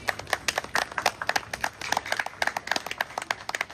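A small group of people clapping, many separate hand claps in an irregular patter.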